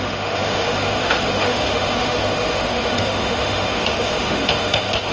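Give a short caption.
Water pouring and running into a large aluminium cooking pot.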